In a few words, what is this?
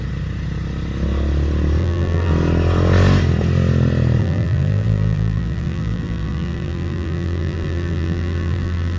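motorcycle engine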